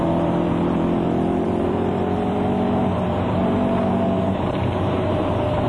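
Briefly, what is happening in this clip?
Performance car's engine under hard acceleration, heard from inside the cabin: its note climbs in pitch and drops back several times as it shifts up through the gears, over steady road noise.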